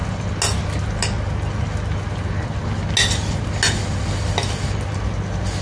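A metal spoon clinking and scraping against a clay pot as pieces of marinated pork spare rib are pushed into place over the rice: about five sharp clinks, the loudest about three seconds in, over a steady low hum.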